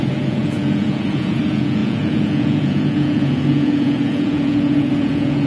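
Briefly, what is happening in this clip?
Electric traction drive of an Ikarus-Ganz 280.94 trolleybus whining as it accelerates.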